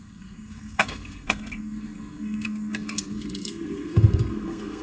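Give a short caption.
Wire cutters snipping the stiff, fried old wiring inside a Lionel 318 standard gauge locomotive, with small metallic clicks and clinks of tools and parts.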